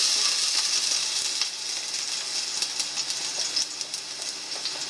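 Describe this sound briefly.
Minced garlic sizzling in hot oil in a stainless steel pan: a steady, loud frying hiss, with a few faint clicks.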